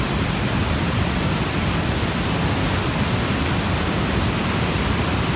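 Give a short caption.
Stream in spate after heavy rain, rushing over rocks in foaming rapids: a steady, unbroken rush of water.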